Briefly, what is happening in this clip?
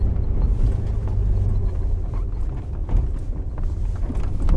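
Jeep Wrangler TJ's 4.0-litre inline-six running as the Jeep drives over a rough trail: a steady low rumble with irregular knocks and rattles.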